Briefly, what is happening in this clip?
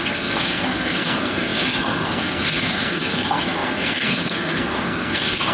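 Ragdoll cat crunching dry kibble from a plastic bowl.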